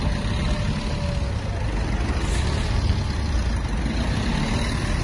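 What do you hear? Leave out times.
Fiat Linea's engine idling with a steady low rumble after its emission test, with street traffic around.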